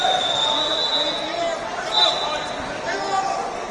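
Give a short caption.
Many voices chattering across a large hall, with short referee whistle blasts coming again and again from the surrounding wrestling mats.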